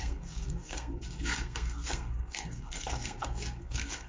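Clear plastic shrink-wrap crinkling and rustling in irregular bursts as it is peeled by hand off a vinyl LP sleeve.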